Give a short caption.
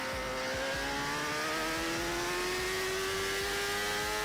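Kawasaki ZX-10R inline-four racing engine under full throttle, its note climbing steadily through a gear as the bike accelerates out of a corner.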